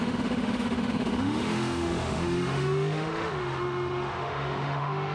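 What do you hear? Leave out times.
Turbocharged LS V8 pickup trucks at full throttle on drag-strip passes.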